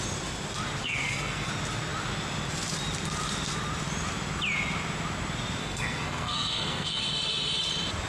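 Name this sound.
bird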